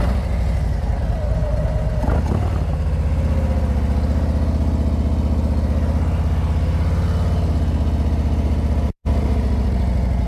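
Harley-Davidson touring motorcycle's V-twin engine catching and settling into a steady, loping idle. A single clunk comes about two seconds in. The sound drops out for an instant about eight and a half seconds in.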